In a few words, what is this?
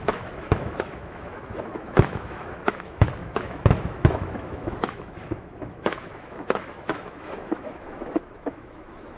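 fireworks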